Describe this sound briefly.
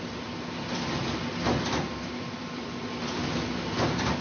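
Bourg BTS/BDF 20-station paper collating line running.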